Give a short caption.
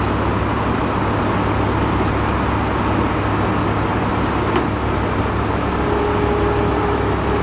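Steady low rumble of heavy vehicle engines running.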